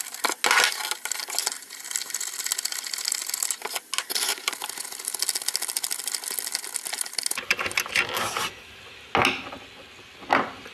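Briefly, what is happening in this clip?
Ratchet wrench with an 8 mm socket clicking rapidly as it backs out the purge valve's mounting bolts, with a few louder knocks of the tool.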